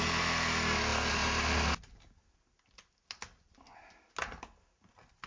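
Sawzall reciprocating saw running at speed, cutting through the plastic case of a 12-volt AGM battery, then cutting off abruptly about two seconds in. After that come scattered sharp clicks, knocks and scraping as the cut-off lid is worked loose from the cell block.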